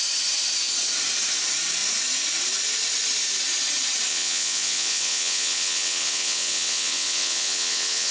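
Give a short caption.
CNC plasma cutter torch cutting steel plate: a loud, steady hiss from the arc and air jet.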